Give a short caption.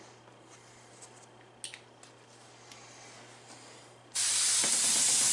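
A few faint clicks and taps.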